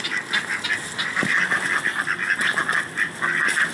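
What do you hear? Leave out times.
Backyard poultry calling.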